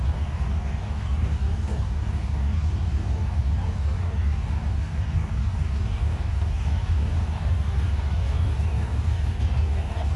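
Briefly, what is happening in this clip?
A vehicle engine running steadily, a low rumble throughout.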